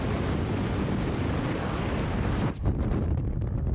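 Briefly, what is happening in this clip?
Wind rushing and buffeting over the camera's microphone in flight under an open ram-air parachute canopy.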